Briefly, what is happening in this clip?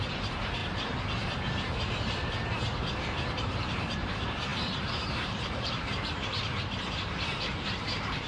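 A dense, steady chorus of many birds calling at once.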